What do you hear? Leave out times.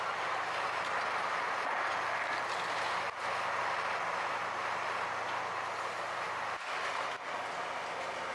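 High-reach demolition excavator running, its crushing jaw biting and scraping through concrete and metal of the building.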